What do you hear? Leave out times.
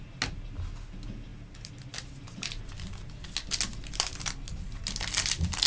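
Foil wrapper of a Panini Prizm trading-card pack crinkling in the hands as it is pulled open.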